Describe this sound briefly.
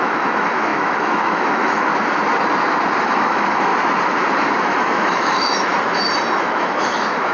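CSX freight train's hopper cars rolling past, a steady rumble of steel wheels on rail.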